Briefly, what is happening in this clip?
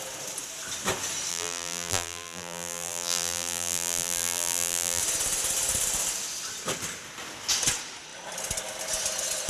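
Automatic chain-link fence weaving machine running: a steady hiss of wire being formed into a spiral.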